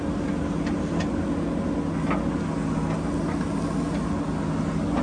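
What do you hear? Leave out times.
JCB backhoe loader's diesel engine running steadily under work, with scattered short knocks and clatters.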